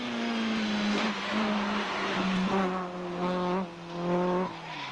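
Small hatchback rally car's engine at high revs under hard driving. The engine note holds steady for stretches and drops suddenly several times as the driver lifts off and changes gear.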